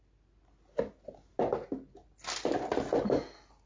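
Cardboard perfume box and heavy glass bottle being handled: a light knock about a second in, then rustling and scraping of the cardboard with a few small clicks in the second half.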